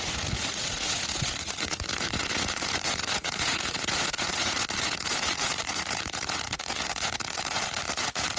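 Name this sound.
firework fountain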